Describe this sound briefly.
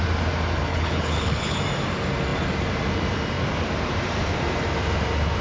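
Boeing 767-400ER's twin GE CF6-80C2 turbofan engines at takeoff thrust during the takeoff roll: a steady, loud jet rumble and roar.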